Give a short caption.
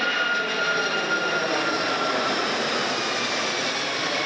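Airbus A340-600's four Rolls-Royce Trent 500 turbofans on a low flyover: a loud jet roar with a high fan whine that drops in pitch as the aircraft goes overhead, and a swirling, phasing sweep through the roar.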